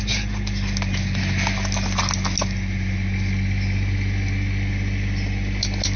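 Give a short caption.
Two dogs play-fighting.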